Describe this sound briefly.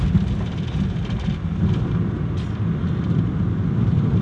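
Steady low rumble of a car driving, engine and road noise heard from inside the cabin, with a few brief clicks now and then.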